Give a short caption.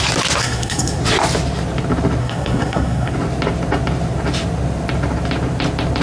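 A pen scratching on paper in many quick short strokes.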